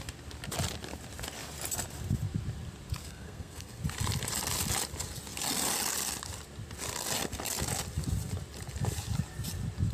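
Paper shopping bag and plastic-wrapped items rustling and crinkling as hands dig through the bag and pull things out, in irregular bursts, loudest around the middle.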